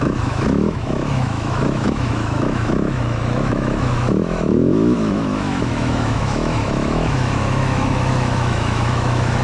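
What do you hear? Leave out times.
Yamaha WR450F's single-cylinder four-stroke engine running under changing throttle as the dirt bike is ridden over rough trail, with scattered knocks and clatter.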